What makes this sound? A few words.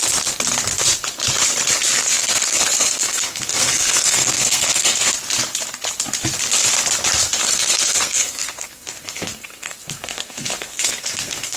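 plastic bag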